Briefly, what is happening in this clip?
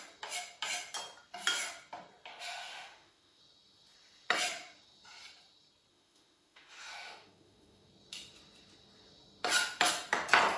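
Kitchen knife mincing parsley on a wooden cutting board: quick runs of sharp chopping strokes with pauses between.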